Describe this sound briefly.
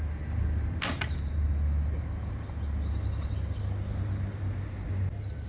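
Small birds chirping and trilling in the background over a low steady rumble.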